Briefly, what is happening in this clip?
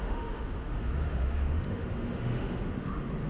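City street ambience: a steady low rumble of traffic and wind on the microphone.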